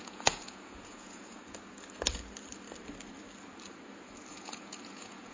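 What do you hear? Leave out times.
Clear plastic wrap on a small product box being handled and torn open: irregular crinkles, clicks and sharp crackles over a steady background hiss.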